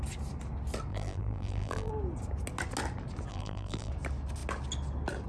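Pickleball rally: paddles striking a hard plastic pickleball, about five sharp pops a half second to a second apart, over a steady low rumble.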